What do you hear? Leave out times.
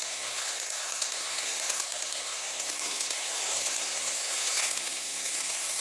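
KATO N-gauge model electric trains running along the track: a steady thin motor whine with a constant rattle of small clicks from the wheels over the rail joints.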